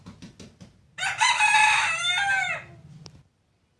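A rooster crowing once, starting about a second in and lasting under two seconds, its pitch dropping at the end of the call.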